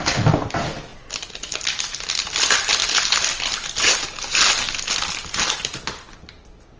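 Foil wrapper of a Panini Spectra basketball card pack crinkling and tearing as it is ripped open by hand, dying down about six seconds in.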